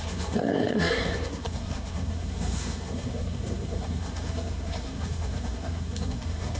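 Colored pencil scratching on paper in rapid, even shading strokes. A brief murmur of voice comes about half a second in.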